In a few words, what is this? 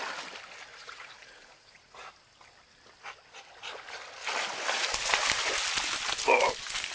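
dog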